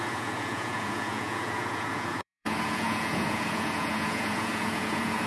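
Steady engine noise, an even hiss with a faint hum, in two stretches split by a brief silent break about two seconds in.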